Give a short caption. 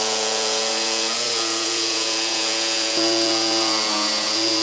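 Makita jigsaw cutting a curve through a thick solid-wood tabletop, its motor whining steadily as the blade saws.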